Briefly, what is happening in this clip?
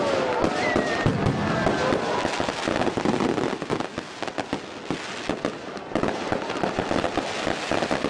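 Fireworks display going off without pause.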